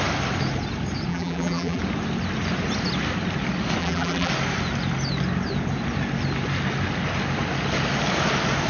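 Steady low drone of a ship's diesel engine, heard across the water under a hiss of wind.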